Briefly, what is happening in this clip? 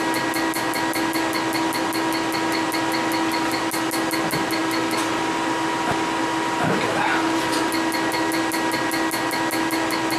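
PicoSure tattoo-removal laser firing pulses into the skin.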